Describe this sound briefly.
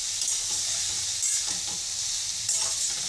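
Shredded cabbage, carrot, capsicum and onion sizzling in a stainless steel kadhai while a steel spatula stirs them.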